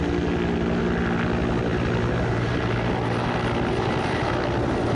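Two-bladed firefighting helicopter flying past and climbing away with a water bucket slung beneath, its rotor beating steadily over the engine drone.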